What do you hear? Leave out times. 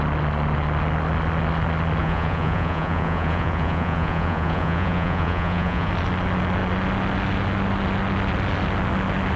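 Motor and propeller of a model airplane, heard close up from a camera riding on it, running with a steady hum over a rush of air.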